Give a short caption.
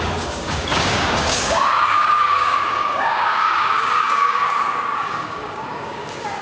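Busy fencing-hall din, echoing: footwork stamps and blade clacks from bouts on the pistes, mingled voices and short high beeps.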